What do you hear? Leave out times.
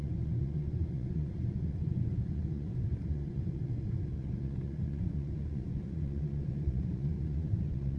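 Steady cabin rumble of a Boeing 777-200 airliner on its landing approach: engine and airflow noise heard inside the cabin, with the flaps extended.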